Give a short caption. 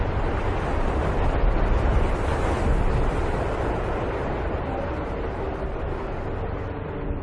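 A steady noisy roar with most of its weight low down.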